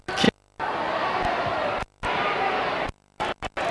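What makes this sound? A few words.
crowd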